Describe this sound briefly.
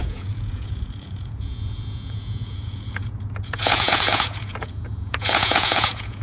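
Airsoft pistol mounted under a quadcopter, its trigger worked by a servo, firing eight short bursts of rapid shots: four spaced apart.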